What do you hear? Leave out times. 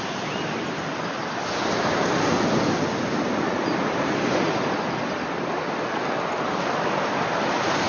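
Outdoor ambience.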